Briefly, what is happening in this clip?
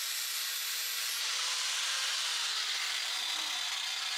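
A few sharp knocks of steel parts being handled.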